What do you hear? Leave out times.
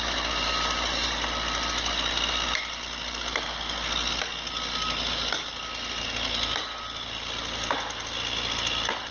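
Heavy hand-tool blows on wood at the foot of a tree being logged.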